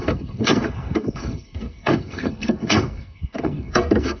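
Four sharp metal clunks about a second apart from a 1986 Dodge Lancer's latch being worked, a latch that no longer catches.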